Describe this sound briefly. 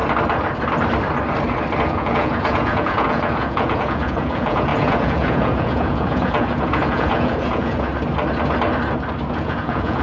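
Diesel engine of a 330 tracked excavator running steadily while the machine travels, heard from inside the cab.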